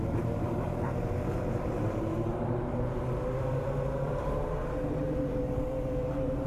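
BMW R1200 GS flat-twin (boxer) engine running under way, its note climbing slowly as the bike gathers speed.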